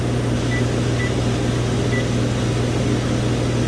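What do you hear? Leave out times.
Panasonic KX-TGF570 cordless handset's keypad beeps: short, faint high beeps at irregular intervals as menu buttons are pressed, over a steady low hum.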